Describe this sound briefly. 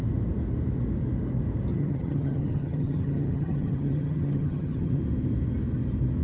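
Steady low rumble of a jet airliner heard inside the passenger cabin: engine and airflow noise during the descent.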